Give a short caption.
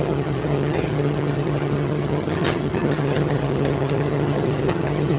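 Steady mechanical hum of diner kitchen machinery, with a few light knocks of utensils at the counter.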